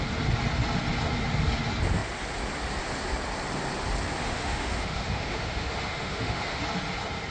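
Steady low drone of the catamaran's engine running underway. About one and a half seconds in, a hiss of wind and water comes in for roughly three seconds, then drops away.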